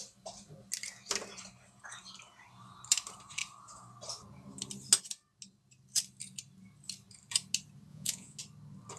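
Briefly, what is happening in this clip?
Utility knife blade carving a bar of soap: an irregular run of sharp, crisp clicks and crackles as thin curls and chips snap away.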